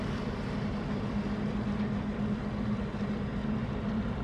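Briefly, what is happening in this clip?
Steady low hum of a passing coaster's engine over rushing, churning water, with wind noise on the microphone.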